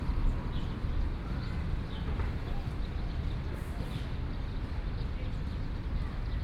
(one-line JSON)
{"title": "Jiancheng Park, Taipei City - in the Park", "date": "2014-02-28 13:47:00", "description": "Afternoon sitting in the park, Traffic Sound, Sunny weather, Playing badminton\nPlease turn up the volume a little\nBinaural recordings\nSony PCM D100 + Soundman OKM II", "latitude": "25.05", "longitude": "121.52", "timezone": "Asia/Taipei"}